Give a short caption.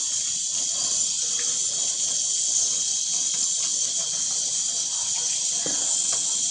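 Kitchen faucet running steadily into the sink while hands are washed.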